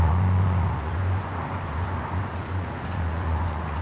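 Steady low mechanical hum under a broad, even rushing noise, with a few faint clicks.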